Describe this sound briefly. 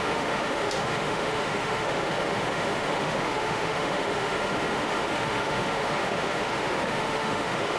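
Steady room noise: an even low hiss with a faint hum, broken only by a few tiny clicks.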